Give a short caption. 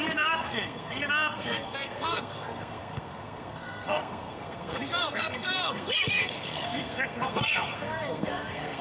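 Shouts and calls from players and spectators carrying across an open soccer field during play.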